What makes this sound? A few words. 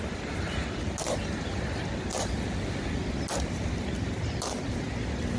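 footsteps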